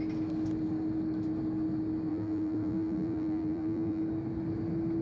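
Airbus A330 cabin noise during taxi: the jet engines run steadily at low thrust, a rumble carrying one steady droning tone that creeps slightly higher in pitch.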